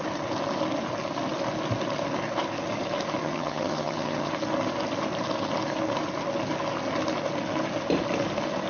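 Plantain and mixed vegetables simmering in liquid in a pan: a steady bubbling with a few faint pops.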